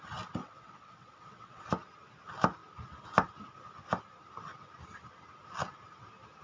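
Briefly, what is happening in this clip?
Serrated kitchen knife slicing fresh ginger on a plastic cutting board.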